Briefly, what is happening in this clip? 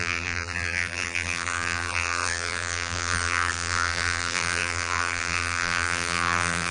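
A large flock of corvids calling together.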